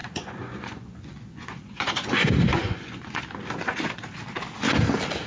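A folded paper poster being opened out by hand: scattered rustles and crinkles of the paper, with two louder flaps of the sheet about three seconds and five seconds in.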